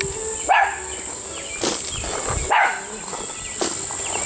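Dogs barking, two short barks about two seconds apart, over a steady high-pitched insect buzz.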